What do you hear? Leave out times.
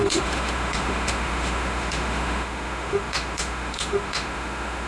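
Small sharp clicks and clacks of a Bandai Soul of Chogokin Daltanious figure's parts being handled and fitted.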